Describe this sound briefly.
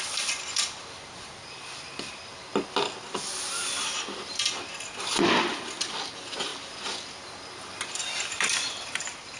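Aluminium mast and spars of a small sailboat being handled and raised.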